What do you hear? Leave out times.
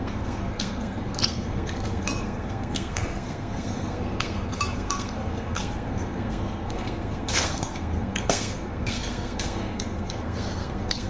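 Spoon and fork clinking and scraping on a metal serving tray with wet eating sounds, scattered short clicks over a steady low hum.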